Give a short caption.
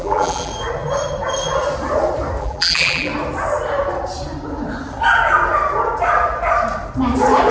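A dog barking in a large, hard-walled room.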